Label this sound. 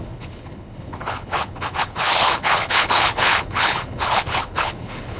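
paintbrush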